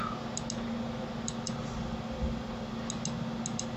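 Computer mouse clicking while the interface is worked: four quick double clicks spread over a few seconds, above a faint steady electrical hum.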